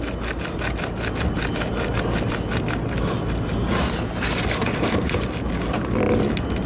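Plastic heater core hose coupler and rubber hose on a Mk1 Audi TT creaking and rubbing as a gloved hand wiggles them side to side to work the stuck coupler off its pipe. There is a quick run of scraping clicks for the first few seconds, then a rougher rubbing.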